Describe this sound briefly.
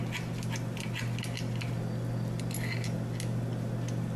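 Scattered small clicks and wet ticks from a gloved hand working through a cut-open lionfish's gut, over a steady low hum.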